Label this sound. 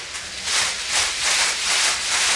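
caxirola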